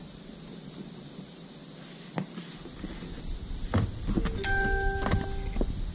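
Card binders and hard card cases being handled and set down in a vehicle's cargo area: a sharp click, then a louder knock, then several smaller clicks. A short steady tone sounds for about a second and a half over the later clicks.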